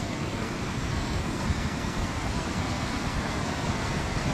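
Steady rushing noise with an uneven low rumble underneath.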